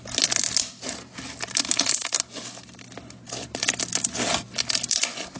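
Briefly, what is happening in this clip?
Thick pink slime being squeezed and kneaded by hand, giving a dense run of sharp crackling pops and squishes.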